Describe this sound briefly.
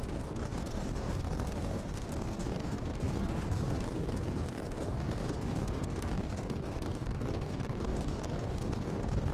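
Wind rushing over the microphone through an open car window, mixed with road noise.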